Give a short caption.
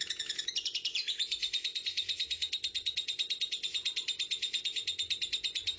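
Fischer's lovebird singing 'ngekek': a long, unbroken, rapid high-pitched chattering trill.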